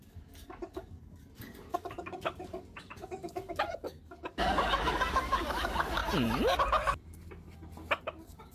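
Chickens clucking softly in short calls, with a louder stretch of noise lasting a couple of seconds just past the middle.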